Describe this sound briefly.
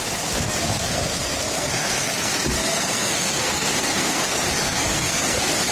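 Heavy thunderstorm rain pouring in a dense, steady hiss, driven by high winds.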